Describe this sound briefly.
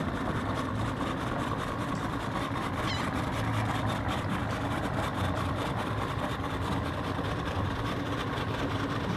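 Outboard motor on a center console boat idling along at low speed, a steady low hum.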